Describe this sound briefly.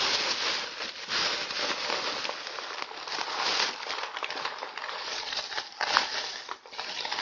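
A thin plastic bag and greaseproof paper crinkling and rustling as paper-wrapped herb bundles are packed into the bag and the bag is folded around them.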